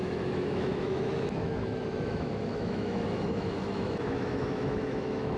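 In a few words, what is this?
ATV engine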